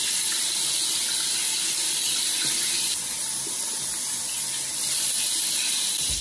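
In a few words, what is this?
water tap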